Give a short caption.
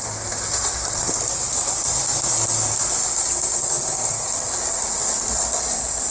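Jouef model steam locomotive with a belt-driven motor hauling wagons around the track: a steady, quiet rolling hiss with light clicking from the wheels on the rails.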